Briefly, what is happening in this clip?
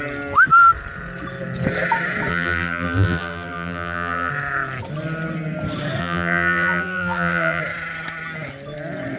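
A flock of sheep bleating, many short overlapping calls one after another.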